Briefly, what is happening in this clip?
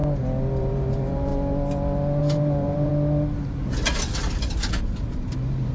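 In-cabin sound of the Ford Ranger Raptor's twin-turbo V6 under hard acceleration.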